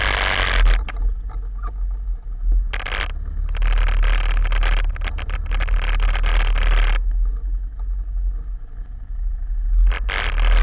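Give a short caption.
Quad bike (ATV) engine running at low speed on a rough track, a steady low rumble broken by several loud bursts of rushing noise.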